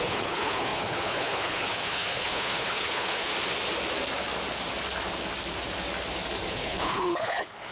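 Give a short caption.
Toyota Tacoma pickup ploughing through a flooded mud hole, its tyres throwing water and mud in a steady loud rush with the engine working underneath.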